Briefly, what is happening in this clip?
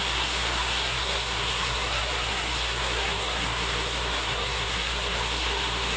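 Wood-Mizer LT40 portable band sawmill running steadily under load as its band blade saws a board off a white pine log.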